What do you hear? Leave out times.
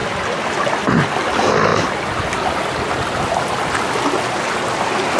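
Floodwater from a broken water main running across a lawn in a steady rush.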